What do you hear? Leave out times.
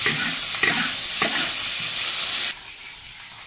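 Eggplant strips frying in a wok of hot oil, a steady sizzle broken by scrapes and clicks of a wire strainer against the wok as the strips are lifted out.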